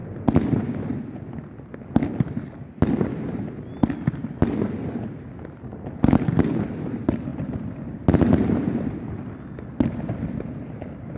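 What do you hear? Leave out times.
FIREBALL XXL PXB3613 16-shot, 50 mm fireworks battery firing shot after shot.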